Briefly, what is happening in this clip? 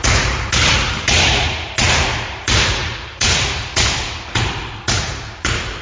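A ball dribbled by hand on a wooden gym floor.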